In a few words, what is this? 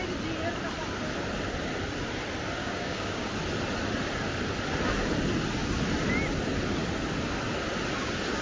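surf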